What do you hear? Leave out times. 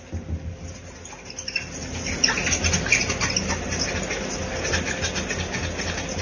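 Two coatis nuzzling and grooming each other on wood-pellet bedding, making faint high squeaks over soft rustling.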